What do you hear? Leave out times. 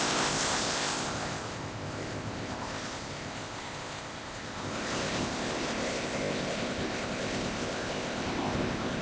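Strong wind over a rough sea with surf.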